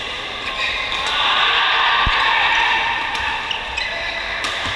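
Badminton being played in a large echoing sports hall: several sharp racket hits on the shuttlecock and shoe squeaks on the court floor, over a busy background of play on other courts that swells in the middle.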